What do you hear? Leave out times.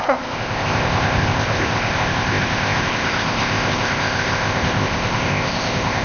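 Heavy show trucks driving past in a slow procession, their diesel engines running steadily.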